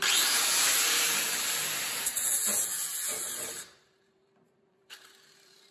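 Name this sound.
angle grinder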